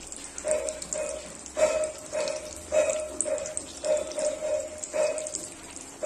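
Oil sizzling and bubbling around eggplant slices frying in a wok, with a short, pitched squeak-like sound repeating about every half second, louder than the sizzle.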